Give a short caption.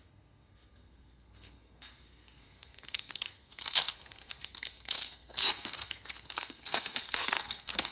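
Foil wrapper of a Topps Chrome Formula 1 trading-card pack being torn open by hand: a few faint clicks.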